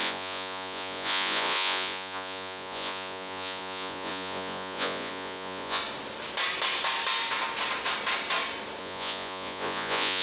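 Repeated knocks and scraping of a hand scraper and wooden paddle against a large aluminium stockpot, over a steady kitchen hiss. The knocks come irregularly, with a quick cluster about two-thirds of the way in.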